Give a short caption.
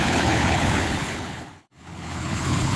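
GreenStar rice combine harvester running at work in the field: a steady engine and machinery drone with a low hum, cut into three stretches by two brief fade-outs.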